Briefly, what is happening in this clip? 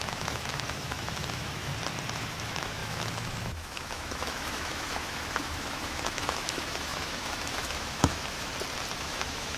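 Steady rain falling, with many small drop ticks.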